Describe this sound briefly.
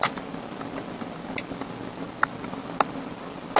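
Computer keyboard keystrokes as a terminal command is typed.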